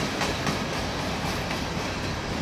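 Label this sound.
freight train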